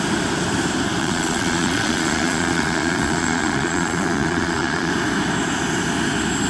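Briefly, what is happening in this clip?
Airbus A330 moving under tow with its tug: a loud, steady rumble with a thin high whine running through it.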